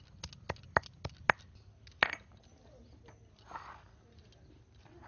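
Stone muller crushing fried onion, garlic, tomato and chilli on a flat grinding stone (shil-nora): a run of sharp knocks and cracks over the first two and a half seconds, then softer grinding scrapes.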